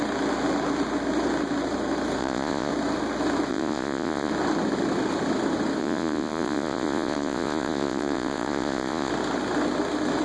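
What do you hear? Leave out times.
Rotary brush floor machine running steadily, its motor humming as the pad scrubs stone tile.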